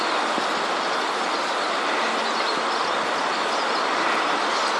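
Pale thrush giving a single short, high, thin 'jjiik' call near the end, over a steady background rush of noise.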